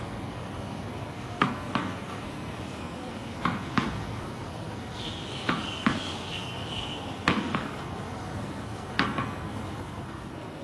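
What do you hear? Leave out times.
Soft tennis ball thrown against a wall and bouncing on a concrete floor, over and over.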